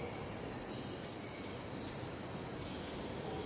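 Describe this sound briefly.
Steady high-pitched drone of night insects.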